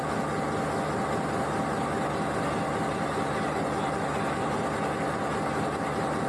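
Diesel locomotive engine idling steadily at close range, with a thin steady whine over the low engine drone.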